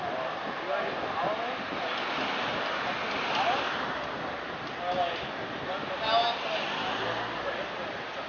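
Steady city street and traffic noise heard while riding a bicycle, with faint, indistinct chatter from other riders now and then.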